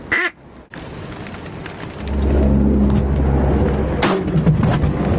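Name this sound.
duck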